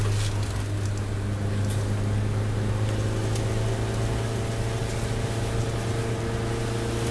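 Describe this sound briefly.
Toyota Celica All-Trac's turbocharged four-cylinder engine running under load at a fairly steady pitch, heard from inside the cabin with tyre and wind noise.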